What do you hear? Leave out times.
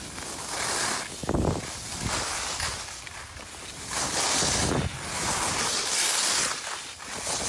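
Wind rushing over the microphone of a camera carried by a skier at speed, with the hiss of skis carving on packed snow swelling and fading through the turns and several low buffeting rumbles.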